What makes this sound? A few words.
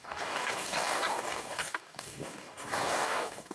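skis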